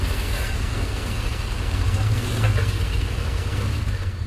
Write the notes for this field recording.
kaffeemaschine, kunden, verkehrsgeräusche, das läuten dere kirchglocken der agneskirche, morgens, soundmap nrw: social ambiences/ listen to the people - in & outdoor nearfield recordings, listen to the people